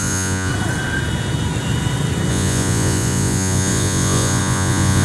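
Steady rumble of motor vehicles, with a faint whine that rises slowly in pitch twice.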